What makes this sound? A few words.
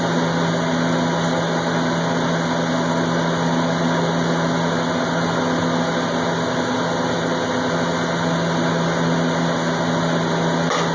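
hum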